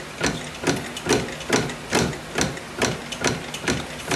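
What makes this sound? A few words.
bat rolling machine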